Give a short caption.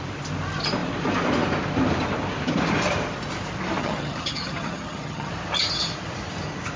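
Excavator engine running steadily under irregular sharp clinks and clanks of broken concrete and metal debris as it works the demolition rubble.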